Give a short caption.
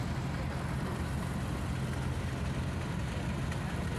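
Antique Silver King tractor engines, with other old tractors behind them, running steadily at slow parade speed. It is an unbroken, even low hum.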